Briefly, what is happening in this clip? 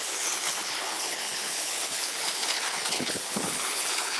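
Electric radio-control oval trucks with 17.5-turn brushless motors racing laps: a high motor whine rising and falling as they pass, over a steady hiss of tyres on pavement.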